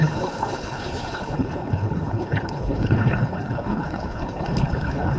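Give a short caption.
Scuba diver breathing through a regulator underwater.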